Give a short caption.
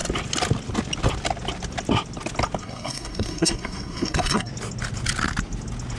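A nylon zip tie being threaded around an exhaust pipe and ratcheted tight.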